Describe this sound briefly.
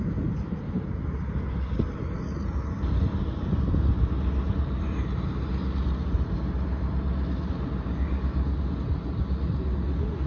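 Norfolk Southern GP38-2 diesel locomotive, a 16-cylinder EMD two-stroke, hauling a local freight train past with a steady low engine rumble.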